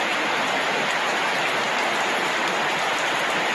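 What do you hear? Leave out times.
Steady rain falling at night, an even, unbroken hiss that keeps the same level throughout.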